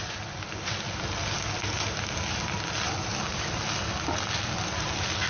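Wooden spatula stirring dry mackerel kismoor (grated coconut, onion and dried fish) in a non-stick frying pan over a faint steady sizzle, with a few light taps of the spatula against the pan.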